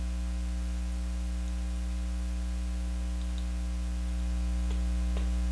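Steady electrical mains hum on the recording, with two faint mouse clicks about four and a half seconds in.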